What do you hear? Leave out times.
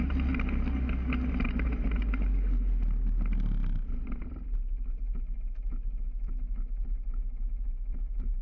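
Polaris ATV engine running while the quad is ridden, with a steady low engine note.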